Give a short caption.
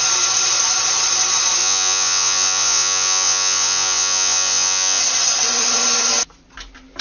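KitchenAid stand mixer's motor running steadily, with a faint whine, as it drives the stainless steel pasta roller and a sheet of dough feeds through the rollers.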